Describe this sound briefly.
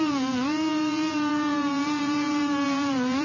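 Two-stroke chainsaw cutting through a tree branch at full throttle, its pitch dipping several times as the chain bogs in the wood.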